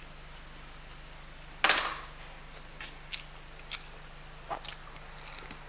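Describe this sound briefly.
Close-miked chewing of tender braised beef and rice.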